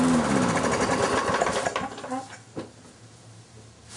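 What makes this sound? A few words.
lawn mower engine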